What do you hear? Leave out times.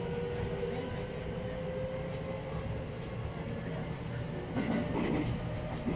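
Onboard running sound of a JR West 223-0 series electric train with Toshiba GTO-VVVF traction: steady wheel-on-rail rumble with a faint motor tone.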